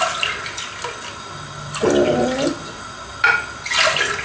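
Water poured by the glassful from a plastic jug, splashing and trickling in short spells, with a sharp knock about three and a half seconds in.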